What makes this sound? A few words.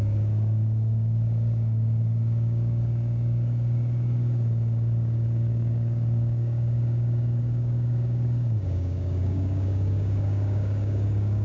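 diesel truck engine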